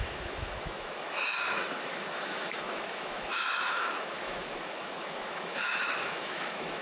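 A person breathing hard: three heavy breaths about two seconds apart over a faint steady hiss.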